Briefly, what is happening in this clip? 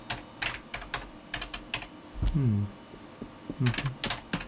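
Computer keyboard being typed on in quick, irregular clicks.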